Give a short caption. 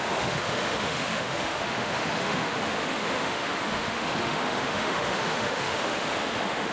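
Small waves breaking and washing up onto a sandy beach: a steady rush of surf that swells and eases slightly.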